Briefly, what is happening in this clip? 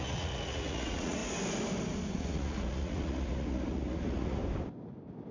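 Boeing C-17 Globemaster III's four turbofan jet engines running at high power as the aircraft rolls along a dirt runway.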